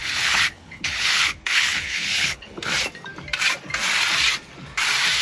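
Steel finishing trowel scraping across freshly laid resin-bound stone aggregate as it is smoothed down on a step tread, in a series of about seven gritty strokes, each under a second, with short pauses between.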